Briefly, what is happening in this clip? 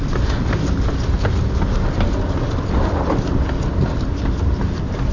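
Footsteps walking on a paved concrete promenade, a steady run of steps over a low, even rumble.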